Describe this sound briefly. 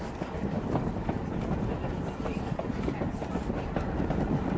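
A steam train's passenger cars rolling along the track: a steady rumble with the click of wheels over rail joints.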